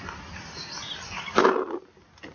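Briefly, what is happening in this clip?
Clear plastic bait bag rustling as a hand digs out strawberry boilies.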